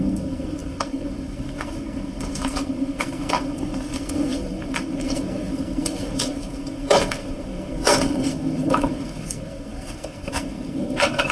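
Sticks of firewood handled, knocked together and laid on a smoking campfire: scattered small clicks and crackles, with two sharp wooden knocks about a second apart midway and another a few seconds later.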